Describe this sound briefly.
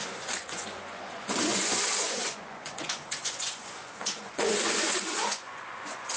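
Plastic packing straps being cut and pulled off a cardboard box, heard as three short bursts of scraping and rustling.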